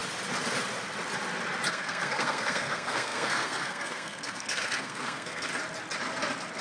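Mad Mouse steel roller coaster running: a steady mechanical clatter and rattle of the car and track, with sharp clicks now and then.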